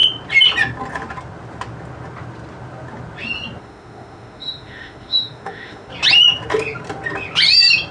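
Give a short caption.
Domestic canary singing: three bouts of quick chirps and warbled trills, the last ending in a fast, evenly spaced trill, with short pauses between bouts.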